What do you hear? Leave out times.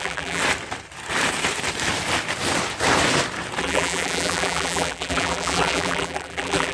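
Black plastic trash bag crinkling and rustling as it is handled.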